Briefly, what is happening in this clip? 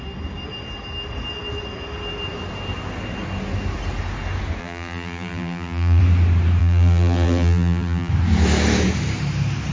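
Electric low-floor trams running slowly on the rails.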